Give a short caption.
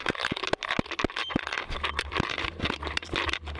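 Dense rattling and knocking from a GoPro and its harness worn by a running dog, jostled with every stride.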